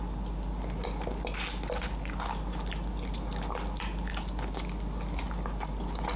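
Close-up eating sounds: biting and chewing barbecued pork rib meat off the bone, with scattered short clicks of the mouth and teeth.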